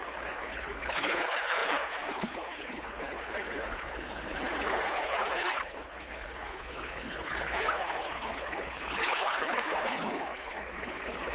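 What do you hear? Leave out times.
Water waves washing in.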